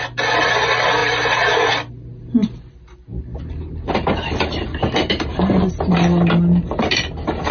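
A hiss lasting about two seconds near the start, then, after a short break, a run of irregular clicks, taps and light clatter of tools being handled at a potter's wheel.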